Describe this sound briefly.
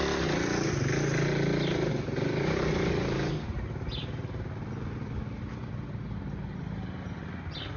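KTM Duke 390 motorcycle's single-cylinder engine running as the bike rides off.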